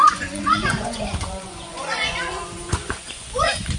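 Boys shouting and calling out to each other while playing football, with a few sharp knocks among the voices; the loudest knock comes right at the start.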